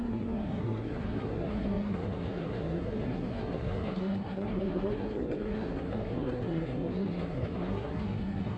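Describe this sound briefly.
Kawasaki Z1000's inline-four engine and exhaust running at cruising speed under the rider.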